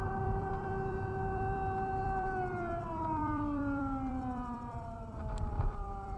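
A mechanical fire siren sounding one steady tone, then winding down in a slow falling glide from about two and a half seconds in, over low vehicle rumble.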